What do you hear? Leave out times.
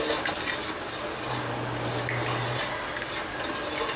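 A wooden spoon stirring milk in a large aluminium pot, rubbing and scraping against the pot's sides and base, with a few light knocks.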